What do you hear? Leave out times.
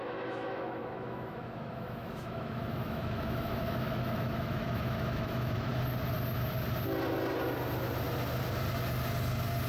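CSX freight train approaching.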